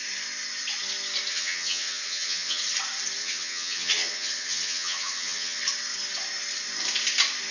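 Tap water running steadily into a sink, with scattered small knocks and a louder knock near the end.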